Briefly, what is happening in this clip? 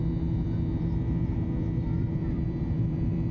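Steady, loud engine noise of a jet airliner in flight, heard inside the passenger cabin: a constant low rumble with a few steady whining tones held over it.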